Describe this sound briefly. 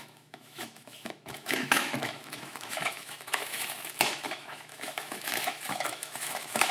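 Clear plastic shrink wrap being torn and peeled off a sealed trading-card box.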